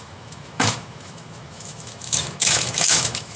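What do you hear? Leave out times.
Trading-card pack opened by hand.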